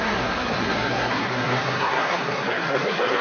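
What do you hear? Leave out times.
Heavy Brockway trucks' engines running as they drive past one after another.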